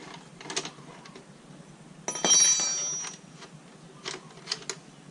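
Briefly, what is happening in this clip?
Scattered metal clicks and taps as a 12 mm wrench works the bolt on a motorcycle exhaust clamp.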